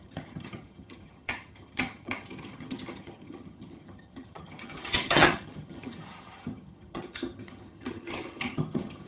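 Cordless drill being taken apart by hand: plastic casing and metal parts clicking and clattering against each other and the wooden workbench. About five seconds in comes a louder, longer rattling scrape.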